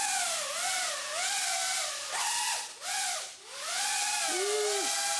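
iFlight Protek35 FPV cinewhoop drone in flight: its motors and propellers give a whine over a hiss, the pitch swinging up and down with the throttle and settling to a steady pitch over the last couple of seconds.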